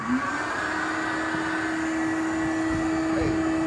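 Electric air blower of a floating-ball air-stream exhibit switching on at a button press and running with a steady rushing hiss, a steady hum settling in about a second in.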